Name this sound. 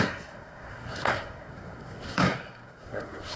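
felling wedge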